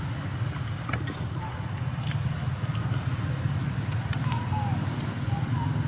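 Outdoor ambience: a steady high-pitched whine over a low hum, with scattered sharp clicks and short faint falling chirps every second or two.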